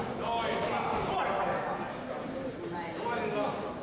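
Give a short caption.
Shouting voices of coaches and spectators during an amateur boxing bout.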